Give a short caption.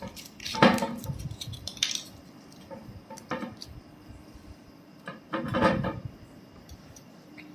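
Handling a glass whisky bottle with a wooden-topped cork stopper and a torn foil seal: scattered light clicks, taps and knocks of glass, cork and foil.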